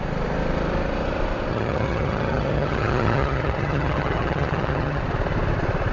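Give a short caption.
Sport motorcycle's engine running at low speed as it creeps along a rough dirt road, a steady rumble without revving.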